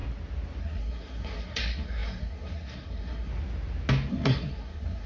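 Patch-lead banana plugs being pushed into the jacks of an electrical training panel: a few sharp plastic-and-metal clicks and knocks, two close together about four seconds in, over a low steady room hum.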